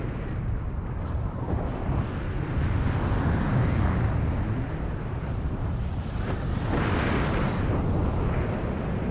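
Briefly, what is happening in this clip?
Airflow buffeting a handheld camera's microphone during a tandem paraglider flight.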